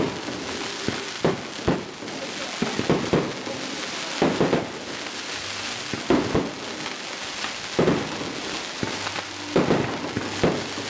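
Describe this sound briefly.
Fireworks display.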